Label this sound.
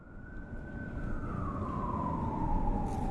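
siren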